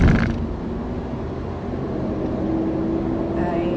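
Car cabin noise while driving: a steady low rumble of road and engine. There is a short loud burst at the very start, and a steady hum-like tone is held for about a second and a half near the end.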